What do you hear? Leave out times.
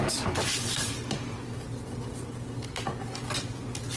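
Paper and craft tools handled on a cutting mat: light clicks and paper rustles.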